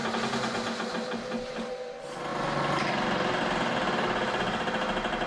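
Bridgeport milling machine running with a fast, rhythmic knocking from its head. The knock is getting worse, and the owner suspects the motor pulley rocking on its shaft, held by only two grub screws in a worn, ovaled cast-aluminium bore.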